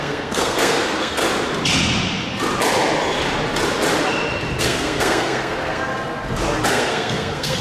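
Squash rally: the ball struck by rackets and hitting the court walls, a series of sharp knocks coming about once a second or faster, with a few short high squeaks of shoes on the wooden floor.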